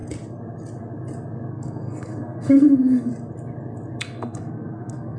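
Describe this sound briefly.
Eating sounds of a person picking apart and chewing crisp fried sardines by hand: scattered soft clicks and smacks over a steady low hum.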